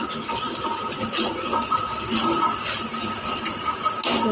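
Steel spoon scraping against a steel kadai as cooked rice pulao is gently turned over, in a few short strokes, with a sharper knock near the end.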